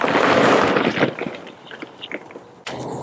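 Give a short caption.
Charcoal briquettes tumbling out of a paper bag onto the grate of a 22-inch Weber kettle grill.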